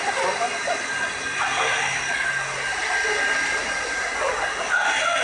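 Handheld electric powder blower running with a steady high whine and hiss as it blows Stalosan disinfectant powder. Near the end a louder sound with wavering, falling pitch joins in over it.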